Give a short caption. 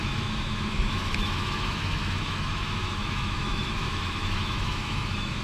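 Tractor engine running steadily, heard from inside the cab.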